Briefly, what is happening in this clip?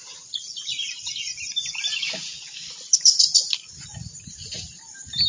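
Outdoor ambience of small birds chirping over a steady high insect drone, with scattered light clicks.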